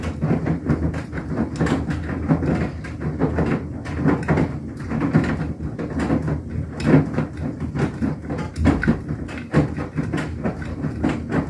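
Beko WTK104121W front-loader's drum tumbling a wet wash load: water sloshing and clothes flopping in irregular splashes over the low hum of the drum motor.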